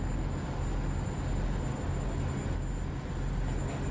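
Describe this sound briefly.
Diesel multiple-unit railcar engines running steadily, giving a low, even drone with a thin, steady high whine above it.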